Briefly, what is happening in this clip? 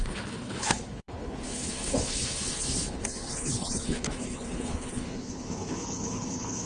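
Spray nozzle hissing steadily as it sprays paint.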